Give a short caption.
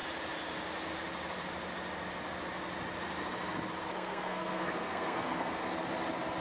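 Great Western Railway Class 166 Turbo diesel multiple unit running past close by, with wheel-on-rail rumble and underfloor diesel engines.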